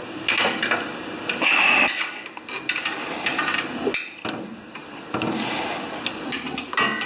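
Needle-nose pliers clicking and scraping against metal as a coolant hose is worked back onto its retainer on a lawn tractor's engine: a scatter of sharp small clicks and taps with rustling in between.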